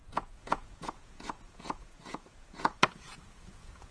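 A knife chopping food, about ten quick strokes at roughly three a second.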